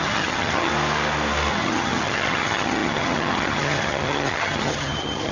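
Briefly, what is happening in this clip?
MSH Protos 500 electric radio-controlled helicopter in flight: a steady high motor whine over the hum of the spinning rotor, both shifting a little in pitch as it manoeuvres, echoing in a large metal-roofed hall.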